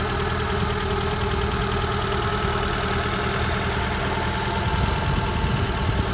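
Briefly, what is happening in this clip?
Nissan fuel-injected engine of a 1991 TD2000 roadster idling steadily, heard close up through the open bonnet.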